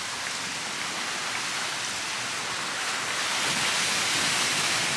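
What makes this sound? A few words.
outdoor ambience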